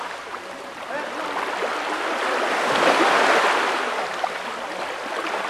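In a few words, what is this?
wind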